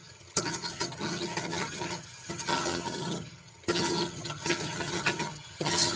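Metal spoon stirring and scraping ground spices frying in oil in a cooking pot, with sizzling. The sound comes in surges every second or two, each starting suddenly with a stroke of the spoon, as the masala is sautéed.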